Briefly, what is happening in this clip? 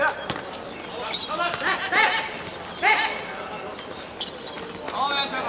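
Football kicked and bouncing on a hard court, sharp thuds scattered through, amid players' shouts and calls.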